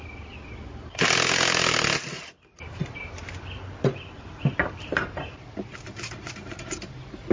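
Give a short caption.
Coilover suspension parts being handled and taken apart on a workbench.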